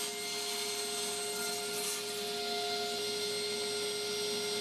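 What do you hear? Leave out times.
Table saw running with a steady whine while crosscutting a block of oak 2x4 on a sled. It begins and cuts off suddenly.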